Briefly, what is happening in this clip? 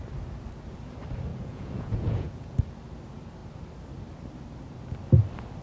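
Whitetail deer grunt call (grunt tube) blown by a hunter to imitate a buck and draw deer in.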